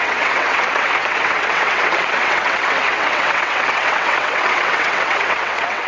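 Large audience applauding steadily for a conductor at the podium, easing slightly near the end.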